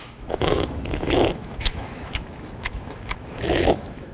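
Loud slurping from a drink can in two long, noisy pulls, with a few sharp clicks between them.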